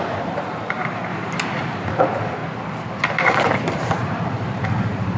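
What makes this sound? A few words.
clicks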